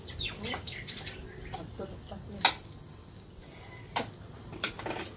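Scattered clicks and clinks of cooking utensils and pans at a grill, the sharpest about two and a half seconds in.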